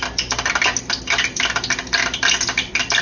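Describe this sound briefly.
Flour-dredged cube steak frying in hot vegetable oil in a skillet: a dense, irregular crackle of spatters.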